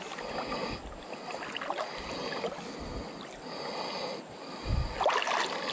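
Water lapping and trickling against a canoe hull on a slow river, with small ticks and a high buzz coming and going. About four and a half seconds in there is a short low knock followed by a quick rustle of handling.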